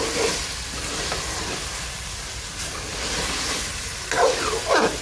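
Chicken pieces frying in thick onion-tomato masala in a wide metal pan on a high flame, sizzling steadily while a long metal spoon stirs and scrapes through them. This is the bhunai stage of a desi chicken curry. Two louder scrapes of the spoon against the pan come about four and a half seconds in.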